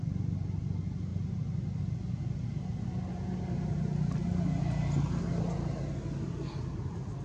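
A steady low engine rumble from a motor vehicle running nearby.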